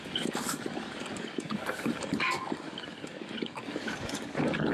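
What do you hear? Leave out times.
Mountain bike rolling along a forest dirt trail: tyres on dirt and roots with a constant clatter of knocks and rattles from the bike over bumps.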